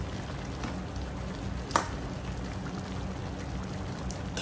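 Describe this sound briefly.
Metal ladle stirring a simmering igado stew in a wok, with irregular clicks and knocks of the ladle against the pan over a steady sizzle from the hot stew.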